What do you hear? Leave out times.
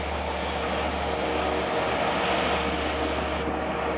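Long Island Rail Road push-pull commuter train of bilevel coaches rolling past at low speed, a steady rumble of steel wheels on rail.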